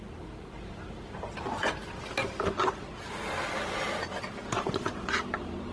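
Handling noise on a metal fluorescent strip-light fixture: a few sharp clicks and knocks, a second of rubbing, then more small clicks, over a faint steady hum.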